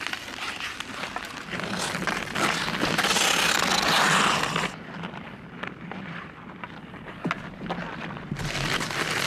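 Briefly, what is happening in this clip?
Ice skate blades scraping and carving across outdoor rink ice, with scattered sharp clacks of hockey sticks and puck.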